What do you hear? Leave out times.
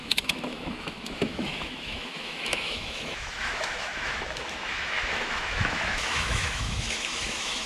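Mountain bike ridden over a rough dirt track and through a muddy puddle.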